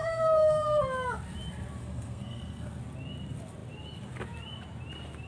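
A rooster crowing once, a loud call of about two seconds that holds its pitch in steps and drops at the end. It is followed by a series of faint high chirps.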